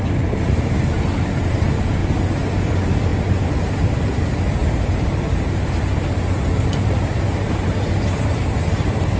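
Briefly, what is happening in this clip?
Wirtgen cold milling machine running with a steady low drone as its conveyor drops milled pavement into a dump truck's bed.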